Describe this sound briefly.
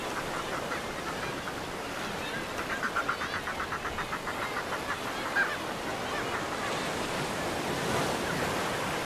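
Sea surf breaking and washing steadily onto a beach. Gulls call over it several times.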